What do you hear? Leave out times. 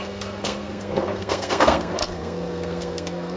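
Irregular clicks, knocks and clatter of laptop parts being handled and taken apart by hand, over a steady droning hum.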